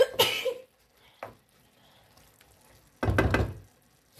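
Wooden spoon stirring fish and tomato in a frying pan, with sizzling, in two short bursts: one at the very start and one about three seconds in, the second with a dull thump against the pan.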